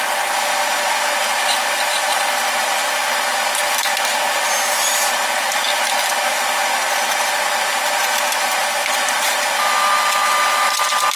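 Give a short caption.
A steady airy hiss runs throughout.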